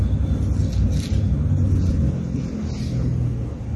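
A low, uneven background rumble with no clear pattern.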